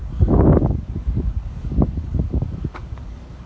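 Wind buffeting a phone's microphone in uneven gusts, loudest about half a second in, with one short click near the end.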